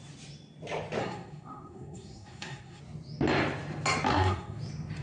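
Plastic chopping board and kitchen scissors set down on a kitchen counter: light handling noises, then two sharp clattering knocks well past the middle, less than a second apart.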